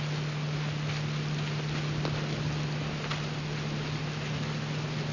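Icy precipitation falling steadily on dry leaf litter: an even hiss with a few sharper ticks, over a steady low hum.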